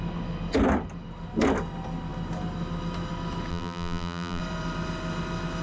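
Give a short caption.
Trash-can cleaning truck's engine and equipment running steadily.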